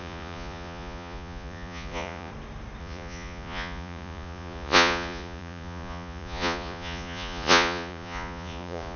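Metal clangs and knocks from fairground ride parts being handled during assembly, about five in all, the loudest about halfway through and again near the end, each ringing briefly. Under them runs a steady low engine hum.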